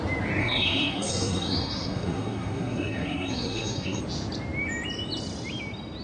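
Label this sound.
birds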